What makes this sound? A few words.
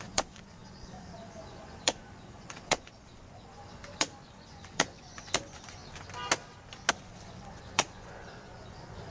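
tool strikes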